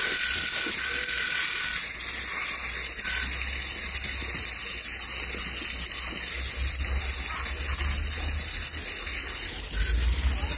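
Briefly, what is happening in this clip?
Night chorus of frogs and tree frogs: a steady high-pitched trilling throughout.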